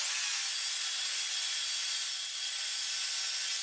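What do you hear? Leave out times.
Table saw running and cutting a wooden board: a loud, steady whine with cutting noise.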